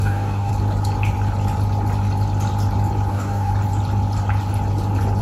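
Aquarium filter pump running: a steady low hum with faint trickling water and small drips scattered through.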